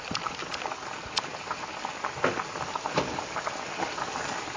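A pot of pig feet and pig tails in vinegar water boiling on medium-high heat: a steady bubbling with many small, irregular pops.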